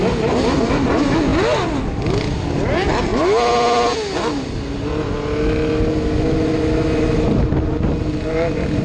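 Several sportbike and dirt-bike engines revving up and down in a group, with one loud rev climbing and held high about three and a half seconds in before dropping away. After that one engine runs at a steady speed.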